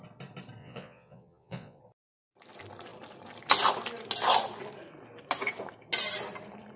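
Metal spatula scraping and knocking against a steel kadai as chicken and potato curry is stirred: four sharp scrapes in the second half over a low steady hiss. Before that, a faint click.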